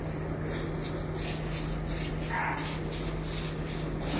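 Soft rustling and scraping of movement, with a brief high squeak about halfway through, over a steady low hum.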